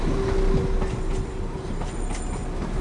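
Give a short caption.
A British Rail Class 172 Turbostar diesel multiple unit runs into the platform past the listener.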